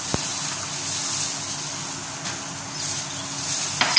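Small bowls of ingredients knocking against a granite countertop as they are picked up and moved: a few light clicks near the start and one sharp clink near the end.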